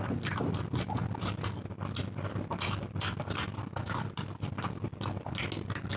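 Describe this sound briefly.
Two people eating rice and egg curry by hand: an irregular, continuous run of wet chewing and lip-smacking clicks, with the squelch of rice being mixed into the curry by hand.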